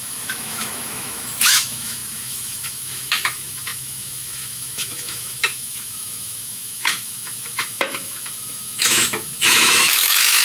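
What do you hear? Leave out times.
Scattered metallic clinks and knocks of hand tools against bolts and the steel cross-member under a car.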